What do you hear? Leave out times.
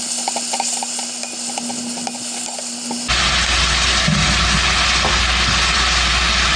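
Light clicks and taps as raw bacon is handled on a wooden cutting board, over a low steady hum.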